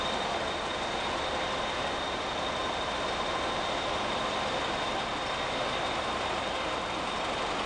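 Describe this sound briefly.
Narrow-gauge diesel locomotive engine idling: a steady, loud drone with a thin, high, steady whine over it.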